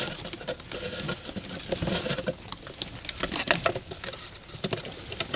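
Young fancy rats' claws scrabbling on a cardboard box as they climb over it and through its hole: an irregular patter of light scratches and taps.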